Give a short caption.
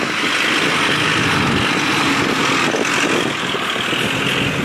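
Mitsubishi L200 Triton pickup driving, its engine running steadily.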